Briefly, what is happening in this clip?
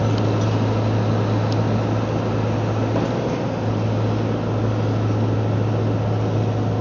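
Steady city ambience of distant traffic, an even wash of noise with a constant low hum beneath it and a few faint ticks.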